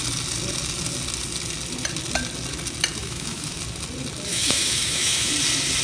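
Grated potato frying in shallow oil in a nonstick pan: a steady sizzle with a few light clicks. About two-thirds of the way through, the sizzle grows suddenly louder as a fresh spoonful of raw grated potato goes into the hot oil.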